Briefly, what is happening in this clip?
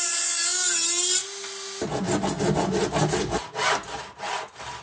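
Handsaw rasping through a wooden part clamped in a vise, stroke after stroke, as it is trimmed down bit by bit to fit.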